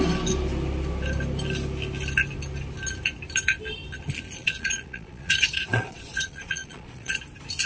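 A cat teaser toy being shaken, giving light, irregular clinks and jingles.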